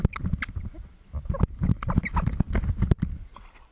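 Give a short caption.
Sea water sloshing and splashing against a camera held at the surface.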